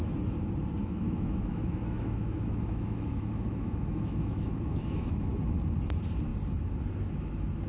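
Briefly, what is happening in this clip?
Car being driven on city roads: a steady low rumble of engine and tyres with a constant hum, and a few faint clicks.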